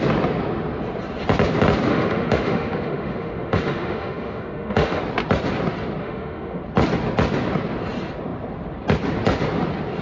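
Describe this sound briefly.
Fireworks display.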